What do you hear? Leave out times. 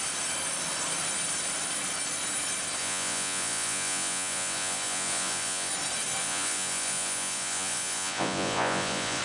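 Ustunkarli UHM 140 H vertical log bandsaw cutting along a log: a loud, steady sawing noise with a cluster of high whining tones.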